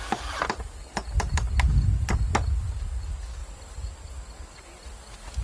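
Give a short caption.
Cordless drill driving screws through a corrugated Ondura roofing sheet into pallet wood.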